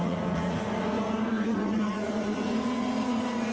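Several racing go-kart engines at high revs, their pitches rising and falling against one another as the karts drive round the track.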